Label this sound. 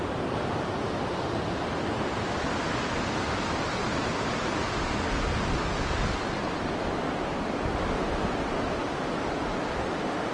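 stream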